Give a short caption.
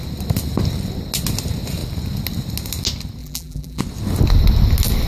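Wood fire burning in a fire pit, crackling with frequent sharp pops and snaps, a couple of them much louder than the rest.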